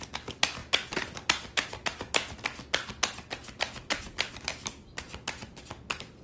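A deck of tarot cards shuffled by hand: a fast run of crisp card snaps, several a second, that thins out and stops near the end.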